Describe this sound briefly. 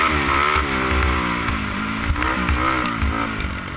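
Honda TRX300EX sport quad's single-cylinder four-stroke engine, heard from the rider's seat, revving up and falling back again and again through the gears under hard racing throttle.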